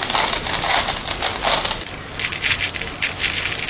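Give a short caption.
4x4 Rubik's cube being turned quickly by hand.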